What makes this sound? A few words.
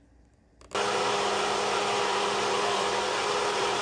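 blender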